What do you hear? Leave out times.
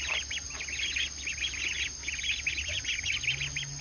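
Chickens clucking.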